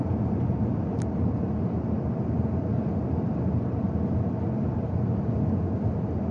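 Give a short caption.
Steady low drone of an airliner in flight, heard from inside its crew rest compartment: engine and airflow noise, with a few faint clicks.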